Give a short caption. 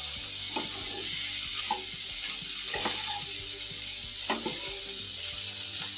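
Mixed vegetables and ground spices sizzling in oil in a nonstick wok as a spatula stirs them.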